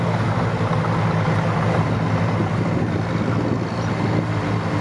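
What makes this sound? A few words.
truck engine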